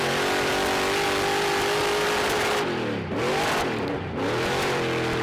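Dirt track Modified's engine running hard at high revs. About three seconds in, the pitch drops steeply twice in quick succession as the throttle comes off, then climbs back up.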